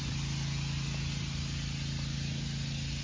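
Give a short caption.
Steady motor-vehicle noise: an engine hum that holds one pitch over an even hiss, as from a running car or nearby road traffic.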